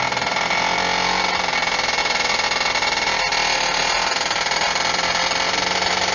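MZ two-stroke racing motorcycle engine running steadily at an even level.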